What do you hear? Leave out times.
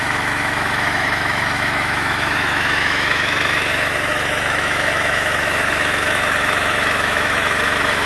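Small engine of a walk-behind power tiller running steadily under load as it tills the soil, slowly growing louder.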